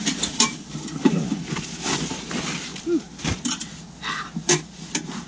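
Camping gear being handled: rustling with scattered sharp clicks and knocks, the loudest about half a second in and about four and a half seconds in.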